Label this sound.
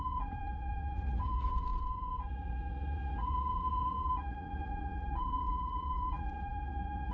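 ambulance siren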